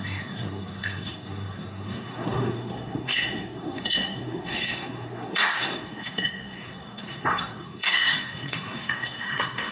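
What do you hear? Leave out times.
Metal fork and spoon clinking and scraping against a ceramic plate as instant noodles are twirled and picked up.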